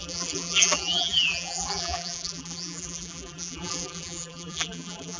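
Greater racket-tailed drongos calling: rising-and-falling whistled notes over a fast run of short, high sweeping notes that fades out about three seconds in. A sharp click about a second in.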